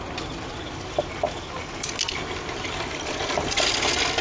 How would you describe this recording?
Insect sounds, Traffic Sound, MRT trains through, Footsteps, Bicycle sound, Zoom H2n MS+XY +Sptial Audio